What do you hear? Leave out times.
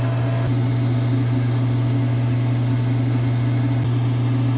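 A steady low machine hum with a few overtones runs throughout.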